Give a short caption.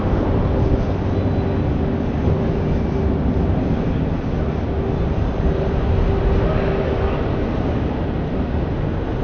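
City street traffic noise: a steady low rumble of vehicles.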